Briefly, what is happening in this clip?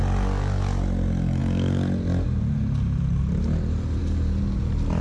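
Street traffic noise with a steady heavy low rumble.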